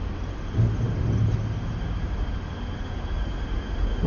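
Low, steady rumble of ambient sound from a TV drama scene's soundtrack, with no speech, swelling slightly about a second in.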